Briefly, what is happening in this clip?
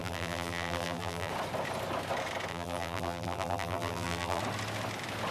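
A vehicle driving on a gravel dirt road, heard from inside the cab.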